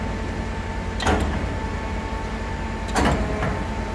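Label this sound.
CNC lathe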